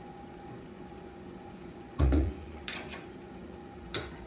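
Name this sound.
spoon and glass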